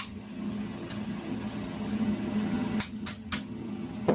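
Sharp metal clicks and taps from airgun parts being worked by hand: one near the start, then a quick run of four near the end, over a steady low hum.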